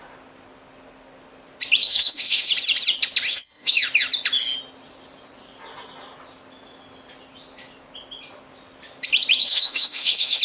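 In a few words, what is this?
goldfinch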